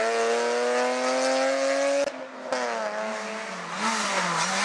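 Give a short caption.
Hillclimb race car engines revving hard up through the gears, the pitch climbing and dropping back at each shift, several runs one after another.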